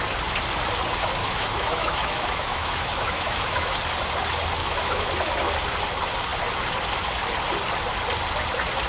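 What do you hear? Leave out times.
Garden fountain water bubbling up from a small spout and trickling steadily into its stone basin.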